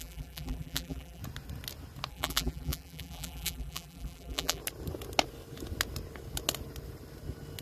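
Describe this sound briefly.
Burning wood logs crackling and popping in an open fire, with irregular sharp snaps over a low rumble.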